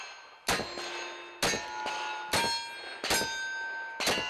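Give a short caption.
A shot-timer beep.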